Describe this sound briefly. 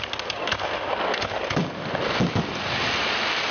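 Aerial fireworks bursting: a dense run of quick pops and crackles over a steady rumble.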